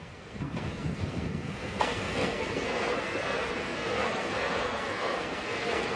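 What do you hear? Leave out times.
TEMU2000 Puyuma tilting express train running on the rails with a steady rumble and a few sharp clacks.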